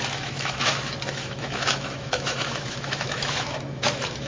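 Aluminium foil crinkling and crackling in quick irregular bursts as hands press and crimp it tight to seal a wrapped roast.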